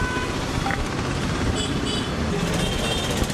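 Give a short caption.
Street noise: a steady low rumble of vehicle engines.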